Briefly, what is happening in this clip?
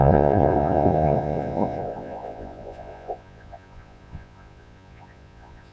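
Scuba diver's exhaled breath bubbling out of the regulator, heard underwater.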